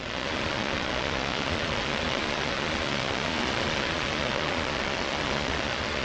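Steady rushing of Palouse Falls, a tall waterfall plunging into its plunge pool, fading in just at the start and then holding even.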